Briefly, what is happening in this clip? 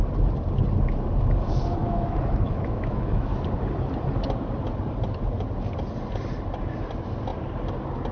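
Low, steady rumble of a car's engine and tyres at walking pace, heard from inside the cabin.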